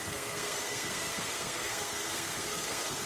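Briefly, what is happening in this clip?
A 1 kW Kress 1050 router spindle on an X-Carve CNC machine running at a steady high speed as it cuts holes into an MDF board: an even whine with a steady high tone over a rushing noise.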